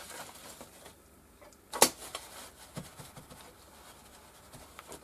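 Crumpled wrapper rustling and crinkling as it is handled, with one sharp tap about two seconds in and lighter taps near three and five seconds.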